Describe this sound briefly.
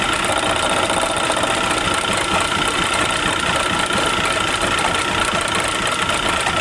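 Metal lathe running steadily with a high whine and gear noise while the cutter is fed slowly into square key stock in the four-jaw chuck, taking an interrupted cut off its corners to turn it round.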